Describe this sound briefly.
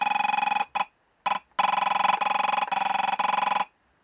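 Loudspeaker of a homemade infrared remote-control tester buzzing in bursts as buttons on a universal remote are pressed: the circuit turns the remote's infrared code pulses into a harsh, mid-pitched buzz.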